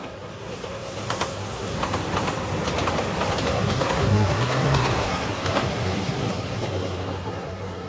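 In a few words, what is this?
train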